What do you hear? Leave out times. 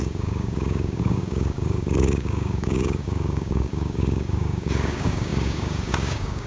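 Domestic cat purring steadily, a low continuous rumble.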